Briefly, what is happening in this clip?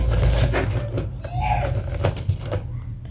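Clear plastic packet crinkling and rustling as hands rummage in it, in irregular crackles.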